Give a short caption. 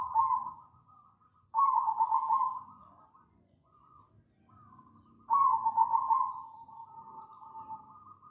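Zebra dove (perkutut) singing.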